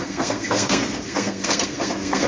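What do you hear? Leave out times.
Mechanical power hammer running with a steady hum and striking in rapid, repeated blows as it forges a red-hot steel bar into a blank for metal-cutting shears.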